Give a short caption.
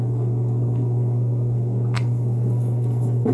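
A steady low hum.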